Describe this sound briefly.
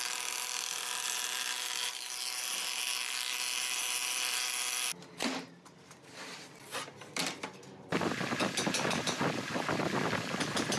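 Woodworking planer running and cutting a wooden board.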